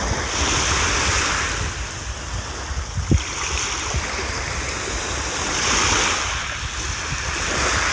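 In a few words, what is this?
sea waves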